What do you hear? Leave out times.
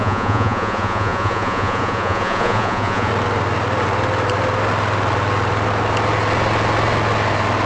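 ATV engine running steadily in low-range gear as the quad wades slowly through flood water, a constant loud drone.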